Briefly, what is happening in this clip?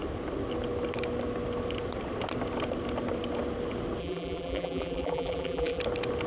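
Steady rain with scattered drops tapping sharply and irregularly on the window glass, over a faint steady hum.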